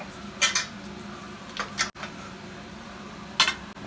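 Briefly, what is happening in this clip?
Carving knife and fork clinking against a metal baking tray and a plate as a roast goose is carved.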